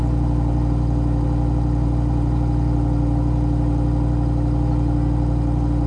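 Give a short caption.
2018 Lamborghini Huracán Performante's 5.2-litre V10 cold-starting: it fires and flares loudly, the loudest moment.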